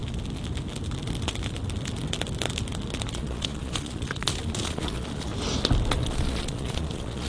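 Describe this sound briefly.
A large open campfire of piled dry branches burning, with a dense run of sharp crackles and pops.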